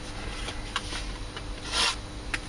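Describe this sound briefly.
Short scraping strokes of a hand tool shaping a hardwood knife handle, about seven of them at uneven intervals, over a faint steady hum.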